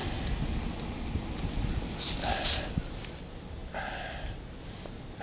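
Wind on the microphone with a steady low rumble of street traffic, and three short hiss-like sounds near the middle and end.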